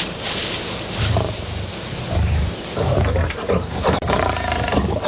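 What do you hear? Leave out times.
Siberian tigers growling.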